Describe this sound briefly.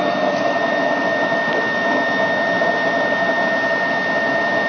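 BioLite camp stove's built-in fan blowing air into the fire of a burning oil-soaked cotton pad.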